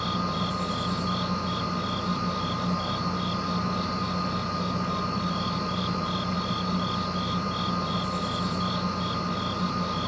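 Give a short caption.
Night insects, cricket-like, chirping in a fast, even pulse over a constant steady tone and low hum.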